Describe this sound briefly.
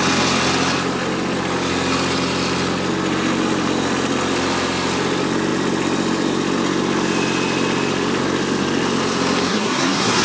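Kubota B2601 compact tractor's three-cylinder diesel engine running steadily under load.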